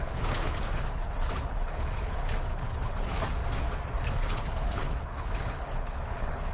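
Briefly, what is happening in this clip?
Steady low rumble of a car driving along a city street: engine and tyre-on-road noise.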